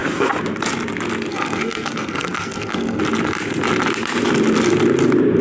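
Clear plastic packaging bag crinkling and crackling in quick irregular bursts as it is handled and opened around a doorbell push button. A low steady rumble grows louder toward the end.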